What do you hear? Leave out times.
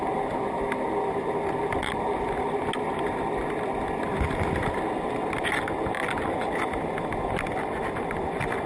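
Crabs crawling over an underwater camera housing and the wire mesh of a crab trap, giving irregular sharp clicks and taps over a steady underwater hum.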